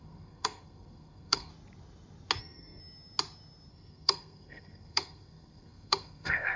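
Regular clock-like ticking, about one sharp tick a second. One tick is followed by a ringing bell-like ping, and a brief wavering warble comes near the end.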